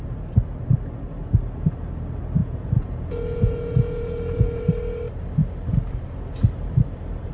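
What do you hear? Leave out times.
Phone ringback tone through a smartphone's speaker.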